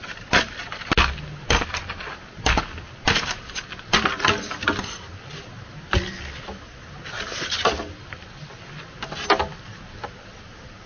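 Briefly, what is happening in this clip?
Wood being chopped.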